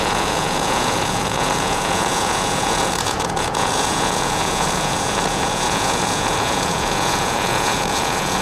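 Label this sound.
welding arc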